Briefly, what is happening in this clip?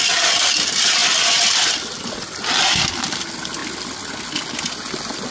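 Small freshwater snails being washed by hand in a metal pot of water: shells rattling and clicking against each other and the pot, with water sloshing and pouring, in a few long bursts and the odd sharp click.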